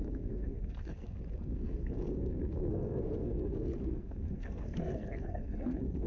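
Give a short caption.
Water heard through a camera held underwater: a steady, low, muffled rushing and gurgling, with faint scattered ticks.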